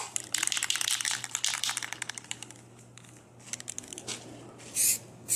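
Aerosol spray-paint can rattling as it is shaken, its mixing ball clacking rapidly for a couple of seconds, then two short hissing sprays near the end.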